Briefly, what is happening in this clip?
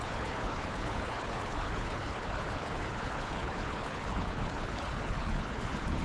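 Swollen, flooding river rushing with a steady hiss of water.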